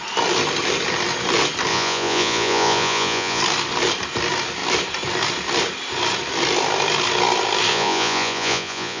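Electric hand mixer switching on just after the start and running at a steady speed, its beaters churning thick pumpkin batter in a stainless steel bowl as an egg is beaten in.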